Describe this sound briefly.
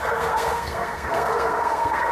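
Young hunting dogs baying over and over while working a wild boar: long drawn-out calls, one after another, with sharp snaps of twigs and undergrowth underfoot.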